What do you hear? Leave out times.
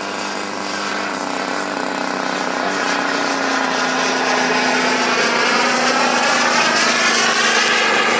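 RC Panther model jet flying overhead.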